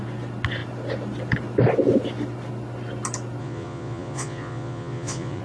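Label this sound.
handling noise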